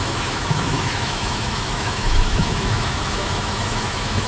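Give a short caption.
Sliced fish cakes and onions being stir-fried in a seasoning sauce in a nonstick pan, a wooden spatula scraping and knocking against the pan several times.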